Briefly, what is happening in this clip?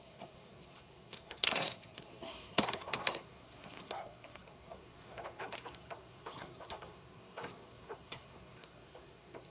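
Metal clicks and rattles from a timing chain on the cam sprockets of a 2ZZ engine and a crescent wrench on the camshaft, as the sprocket is turned to line up the chain's marked link.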